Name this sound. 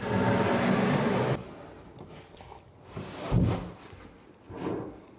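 cordless drill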